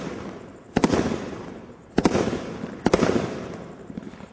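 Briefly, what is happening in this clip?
Brothers Pyrotechnics 'Hercules' combination roman candle barrage firing shot after shot, each a sharp report with a fading tail.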